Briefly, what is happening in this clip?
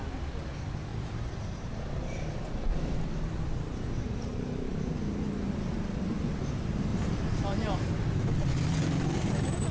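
Busy city street ambience.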